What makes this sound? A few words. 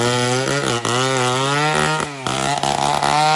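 chainsaw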